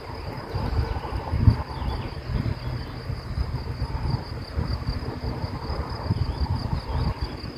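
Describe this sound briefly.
Insects chirring steadily in a high, fast-pulsing tone, with wind gusting on the microphone.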